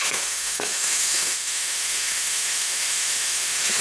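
Raw beef pieces being dropped and pressed into an aluminium pot by hand: a few short wet knocks, a cluster at the start, another about a second in and one more near the end, over a steady hiss.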